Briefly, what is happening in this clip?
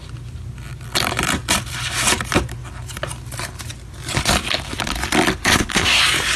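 A folded paper leaflet being unfolded and handled.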